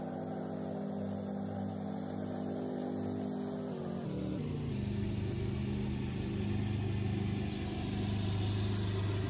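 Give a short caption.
McCulloch Mowcart 66 riding mower's engine running steadily as it is driven on a test lap with its newly fitted transaxle.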